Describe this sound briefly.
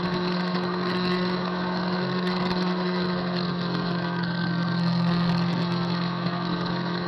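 Motorcycle engine running under way at a steady cruise.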